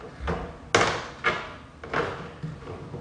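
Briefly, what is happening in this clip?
Prismatic plastic diffuser cover of a 4-foot ceiling light fixture being fitted back onto its metal housing: a run of irregular sharp clacks and knocks as the cover is pushed and seated.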